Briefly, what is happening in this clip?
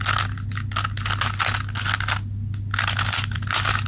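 Plastic speed cube being turned by hand: quick runs of clicking, scraping layer turns in bursts, with short pauses between them.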